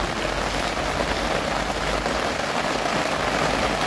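Steady rain falling, an even hiss with no distinct drops or gusts standing out.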